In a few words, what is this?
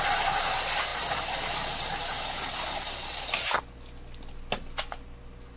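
pouring liquid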